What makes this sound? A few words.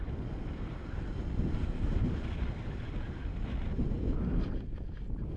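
wind noise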